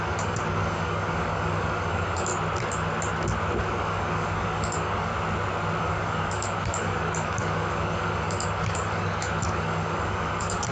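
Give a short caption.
Computer mouse button clicks, single and irregularly spaced, about sixteen over the stretch, over a faint steady electrical hum and hiss.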